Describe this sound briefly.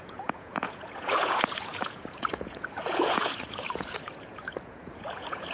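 Sea water lapping and sloshing around a swimmer close to the phone's microphone, with many small clicks and plops of water.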